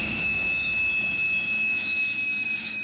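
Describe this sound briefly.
Freight cars of a manifest train rolling past, their wheels rumbling on the rails while the wheel flanges squeal on the curve in long, high tones that slowly sink in pitch.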